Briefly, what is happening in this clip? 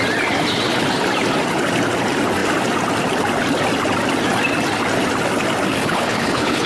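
Steady trickling of a small stream.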